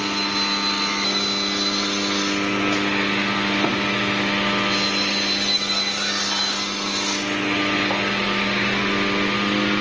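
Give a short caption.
Table saw running steadily with an even motor whine while its blade trims the edges of a wooden hexagon flush to a template. The cutting noise rises and falls in several stretches as each side of the hexagon is fed past the blade.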